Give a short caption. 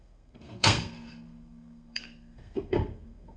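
Metal parts and tools knocked and set down during rear wheel bearing work on a drum brake: about seven sharp metallic knocks at uneven intervals.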